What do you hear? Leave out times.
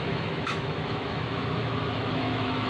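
Metal lathe running steadily, its spindle turning a PTFE (Teflon) rod as the tool cuts it and peels off a long curling chip.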